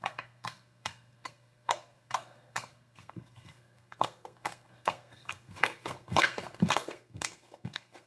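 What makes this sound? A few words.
slime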